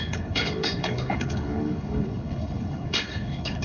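Steel spatula striking and scraping a flat iron griddle, a handful of sharp metallic clanks, over the steady sizzle of eggs and shami kababs frying.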